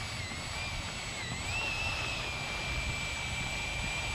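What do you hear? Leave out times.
High whine of a small electric RC aircraft's motors.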